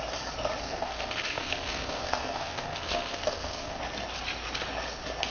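Wire whisk stirring dry ingredients (flour, sweetener, baking powder and salt) in a stainless steel mixing bowl: a steady run of light ticks and scraping as the whisk strikes the metal.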